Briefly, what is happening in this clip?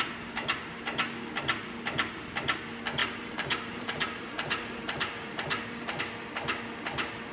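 A SCHAAL SEP12 120 kN high-speed stamping press running at low speed.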